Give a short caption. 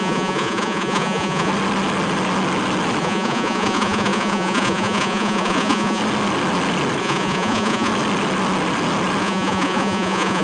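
Radio-controlled Tamiya Wild Willy 2 truck driving on a paved path, heard from onboard: a steady motor-and-gear whine over tyre and road noise.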